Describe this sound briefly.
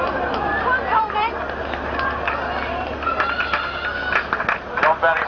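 Indistinct chatter of spectators' voices in the open air, with no clear words, over a steady low hum.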